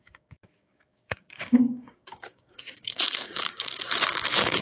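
Foil trading-card pack wrapper being handled and torn open: a few light clicks and taps, then about two seconds of dense crinkling near the end.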